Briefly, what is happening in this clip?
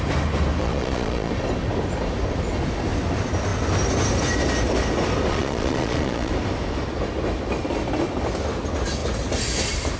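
Steady rushing and rumbling noise picked up by the flying quadcopter's onboard camera: wind and propeller noise.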